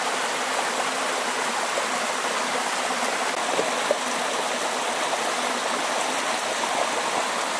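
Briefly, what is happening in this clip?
Waterfall, many thin streams of water falling into a pool: a steady, even rush of water.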